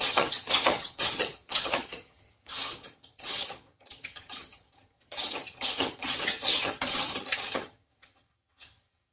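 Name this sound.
ratchet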